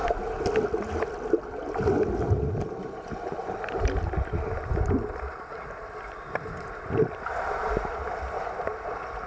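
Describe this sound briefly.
Muffled underwater sound in a swimming pool, heard through a submerged camera: a steady hum under a noisy wash, with scattered sharp clicks and several low rumbling swells from swimmers' kicks and bubbles.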